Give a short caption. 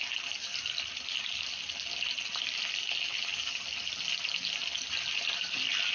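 Pieces of hilsa fish frying in hot oil in a kadai.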